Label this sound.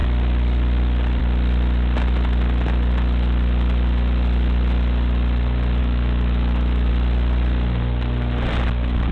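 hum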